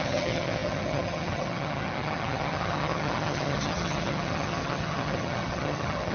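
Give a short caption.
Automatic UV screen printing machine for glass jars running: a steady mechanical din with a faint steady whine and occasional sharp clicks from its moving parts.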